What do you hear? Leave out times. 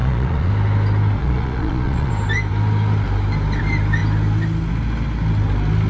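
Heavy diesel engine of earthmoving machinery running steadily with a deep, even hum.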